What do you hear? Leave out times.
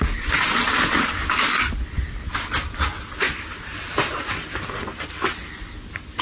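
A cardboard shipping box being opened by hand: scattered taps, scrapes and rustles as the flaps are handled.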